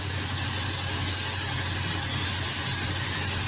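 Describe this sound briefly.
Compressed-air paint spray gun hissing steadily as paint is sprayed onto a door, over a steady low hum.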